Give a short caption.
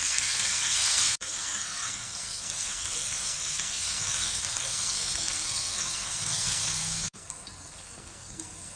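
Chili paste sizzling in hot oil in a non-stick wok while it is stirred, cooking until the oil separates.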